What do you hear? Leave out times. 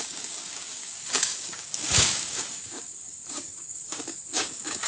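Insects droning at one steady high pitch, with irregular sharp clicks and rustles over it.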